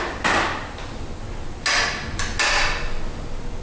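A few sharp knocks and clanks from hand tools and handlebar parts while new handlebars are fitted to a Honda CRF110 pit bike: about five separate hits, the loudest pair a little after two seconds.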